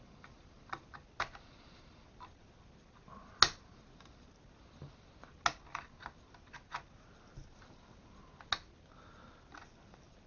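Scattered sharp clicks and knocks from hands working the open action of a Portuguese 1904/39 Mauser rifle while pulling an orange plastic chamber flag out of it. About seven separate clicks, irregularly spaced, the loudest a little before four seconds in.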